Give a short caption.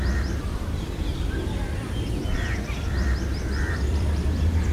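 Oriental magpie robin calling: short chirps and whistles at irregular intervals, over a steady low rumble in the background.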